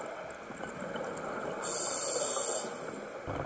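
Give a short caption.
Scuba diver breathing through a regulator, heard underwater through the camera housing.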